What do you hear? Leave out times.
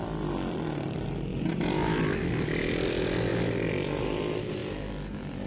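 Several street motorcycles' engines revving up and down over and over as the bikes pass, the riders pulling wheelies. The pitch rises and falls repeatedly, with more than one engine heard at once.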